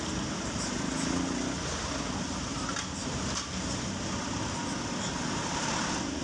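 Steady engine and road noise of a vehicle driving along a city street.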